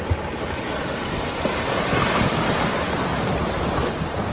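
Flash-flood debris plug, a mat of woody debris and muddy water, sliding over a dry gravel riverbed, heard as a steady rushing noise that swells a little about halfway through, with wind on the microphone.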